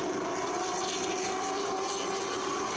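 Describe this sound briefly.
Several stock car racing engines running hard at once around a short oval track, a steady, loud drone whose pitches rise and fall as the cars pass and go around the turns.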